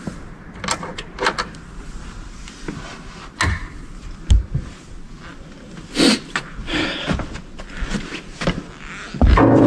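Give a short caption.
Clicking and rubbing of an old two-manual organ's keys and stop tabs being pressed and flipped by hand, a string of short clicks.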